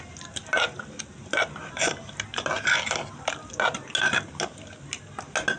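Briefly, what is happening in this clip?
A utensil stirring goat-leg broth in a metal pot, knocking against the pot's sides.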